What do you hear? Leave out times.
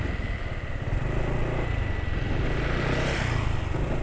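Motorcycle engine running while riding, with road and wind noise, rising in pitch a few times as the throttle opens.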